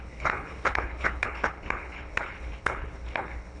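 A single person clapping slowly and steadily, about seven sharp claps at roughly two a second.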